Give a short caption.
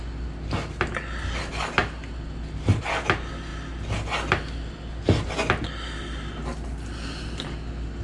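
Kitchen knife cutting on a wooden cutting board.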